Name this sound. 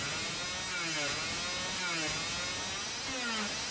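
moped engine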